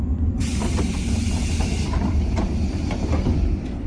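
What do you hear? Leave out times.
A JR 115-series electric train standing at the platform with a steady low hum.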